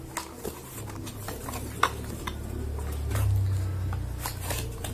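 Small paperboard product carton being opened by hand: scattered light clicks and scrapes of the cardboard flaps, the sharpest about two seconds in, over a low steady hum.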